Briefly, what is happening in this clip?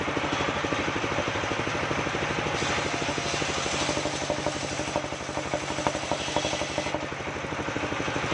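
Engine-driven mobile circular saw running steadily while waru-wood planks are ripped lengthwise through the blade, the cutting adding a harsh hiss over the engine's steady drone that grows and eases in long passes.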